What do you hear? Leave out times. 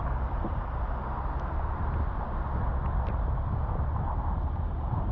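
Car driving on rain-wet roads: a steady low rumble of road and engine noise, with a few faint ticks scattered through.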